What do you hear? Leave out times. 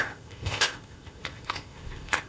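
Playing cards being flipped face up and laid down on a cloth-covered table: a handful of faint, irregular taps and flicks.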